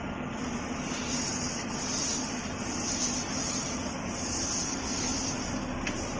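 Scania G410's 13-litre turbodiesel heard from inside the cab as the truck pulls away slowly: a steady low running noise with a hum. A lower engine note comes in near the end.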